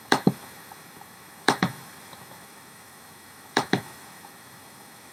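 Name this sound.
computer mouse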